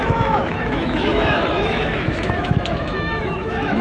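Footballers shouting and calling to each other on the pitch, the voices carrying in a near-empty stadium, with two sharp ball-kick thuds about two-thirds of the way through.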